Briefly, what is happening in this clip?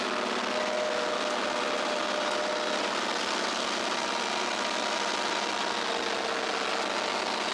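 Tractor engine running steadily under load while a PTO-driven Agricolmeccanica TP/160 flail mulcher spins and chops through tall weeds.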